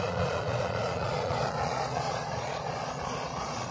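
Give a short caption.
Jeep Grand Cherokee engine held at high, steady revs through a loud exhaust, as its wheels spin in snow.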